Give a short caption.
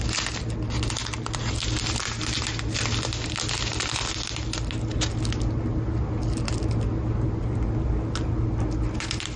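Small clear plastic zip-top pouch of loose-leaf tea crinkling as it is handled and turned in the hands.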